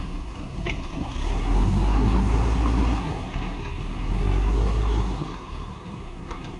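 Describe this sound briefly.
JCB 3DX Super backhoe loader's four-cylinder diesel engine running and revving up again and again as the front loader bucket digs and lifts soil.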